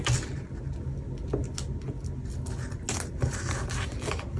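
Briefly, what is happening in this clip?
Paper sticker sheet being handled.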